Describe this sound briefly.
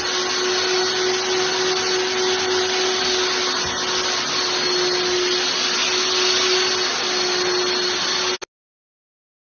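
Vacuum cleaner running steadily with a steady hum, its hose and flat upholstery nozzle working over sofa fabric.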